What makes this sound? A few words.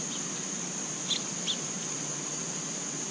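birds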